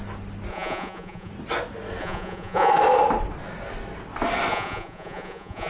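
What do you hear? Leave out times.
A man breathing hard through nose and mouth while holding a flexed bodybuilding pose: about nine sharp, forceful breaths at irregular intervals.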